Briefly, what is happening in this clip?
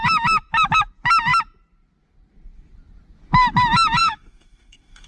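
Waterfowl calling: two runs of loud, quick honking notes.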